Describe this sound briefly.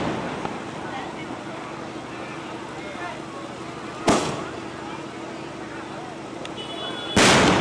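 Aerial firework shells bursting in the sky.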